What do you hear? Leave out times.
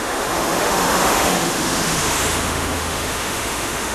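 Steady road traffic noise.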